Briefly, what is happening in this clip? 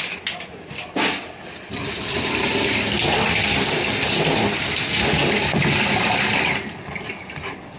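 A kitchen knife chopping a white onion on a wooden cutting board.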